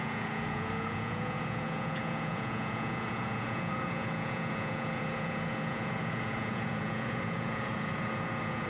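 Truck engine running steadily under load, its pitch drifting slowly up and down, as the truck works to climb out of the slippery mud.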